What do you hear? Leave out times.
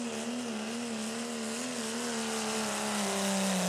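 Turbocharged diesel pickup engine at full throttle, pulling a sled under heavy load.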